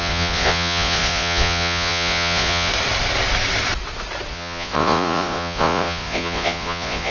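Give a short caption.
Seasoning being crumbled over and worked into raw beef and chicken pieces in a pan by hand.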